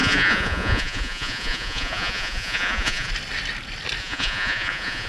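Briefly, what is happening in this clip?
Mountain bike riding fast downhill on a dirt singletrack: tyre and frame rattle under a steady rush of wind on the camera microphone.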